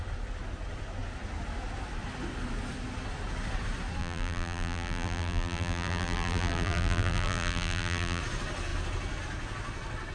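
A three-wheeled tuk-tuk's small engine running as it passes close by, growing to its loudest about six and a half seconds in and then fading, over a steady low street rumble.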